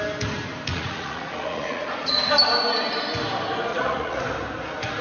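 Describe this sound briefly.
Indoor volleyball being played: the ball slapping off players' hands and arms and bouncing on the court floor, a string of sharp hits at uneven spacing that echo in a large hall.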